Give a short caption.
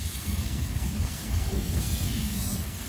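Freight cars of a Norfolk Southern train rolling past: covered hoppers and boxcars with a steady, loud rumble of steel wheels on the rails and a flickering higher noise above it.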